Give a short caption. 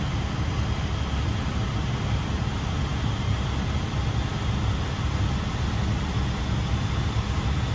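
Steady cabin drone of a small aircraft in flight, heard from inside the cockpit: engine and airflow noise, heaviest in the low rumble.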